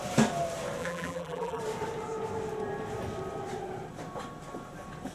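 Series 521 electric train's inverter and traction motor whine, heard inside a motor car, gliding steadily down in pitch as the train brakes into a station, with one sharp clack about half a second in. The whine fades out about four seconds in as the train slows to a crawl, leaving a few faint clicks.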